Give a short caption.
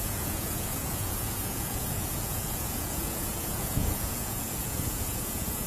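Steady outdoor background noise: an even hiss over a low rumble.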